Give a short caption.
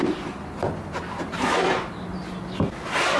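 Metal crinkle-cutter blade pressed down through a rolled log of pastry dough, knocking several times on a wooden board, with scraping and rustling between the cuts.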